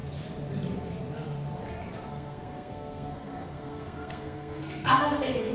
Yerevan, Arménie - Hotel receptionist
The One Way hostel is a cheap and extremely friendly hostel, in the center of Erevan called Kentron, only five minutes to walk to the Republic square. It’s good for backpackers. During this late evening, a concert is occurring on Charles Aznavour square. The friendly receptionist is explaining the day to the substitute doing the night.